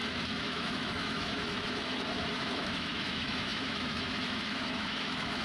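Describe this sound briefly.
Silage machine's pickup gathering cut grass off the field, running steadily with the machine's engine underneath, an even mechanical rumble and rattle.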